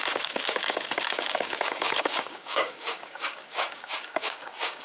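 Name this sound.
pet brush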